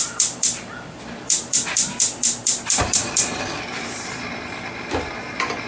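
Gas range spark igniter clicking rapidly, about five clicks a second, as a burner is lit. There is a short run of clicks at the start, then a longer run from about one and a half seconds in to about three and a half seconds, with a low thump about three seconds in.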